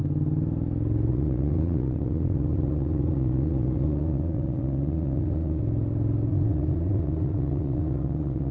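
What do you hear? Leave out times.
Honda X-ADV 750's parallel-twin engine and exhaust while riding, rising and falling in pitch with the throttle and stepping up and down several times.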